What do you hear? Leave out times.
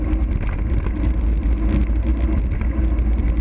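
Steady wind rush and heavy low rumble on the microphone while riding a mountain bike downhill at speed.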